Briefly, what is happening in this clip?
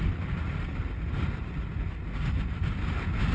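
Wind buffeting the microphone: a steady low rumble that swells and eases in gusts.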